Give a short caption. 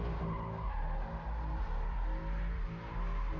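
Ford F-150 pickup doing donuts: its tires squeal without a break while the engine revs up and down over and over, holding the wheelspin.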